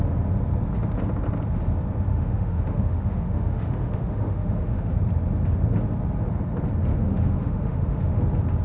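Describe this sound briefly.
Vintage bus engine running at steady road speed, a continuous low rumble, with tyre and road noise over it.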